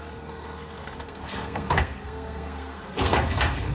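Kramer loader's diesel engine running steadily, with a sharp clunk about two seconds in. A little after three seconds the engine takes load and gets louder as the bucket pushes into the muck heap.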